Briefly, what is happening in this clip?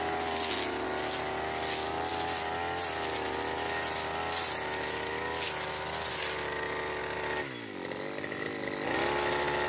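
Firman backpack brush cutter engine running at a low, even speed.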